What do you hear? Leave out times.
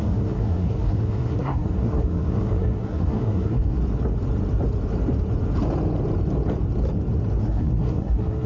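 Jabiru 3300 six-cylinder air-cooled engine of a Zenith 601 XL light aircraft running steadily at low power while the plane taxis on the runway, heard from inside the cockpit, with a few faint clicks.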